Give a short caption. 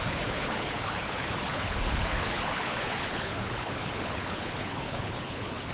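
A fast-flowing fell stream swollen in winter spate.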